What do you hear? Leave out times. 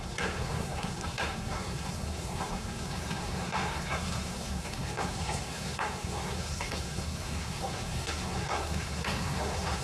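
Flour-coated pork chops shallow-frying in hot oil: a steady sizzle, with scattered sharp clicks as a plastic slotted spoon taps and pushes the chops around the pan.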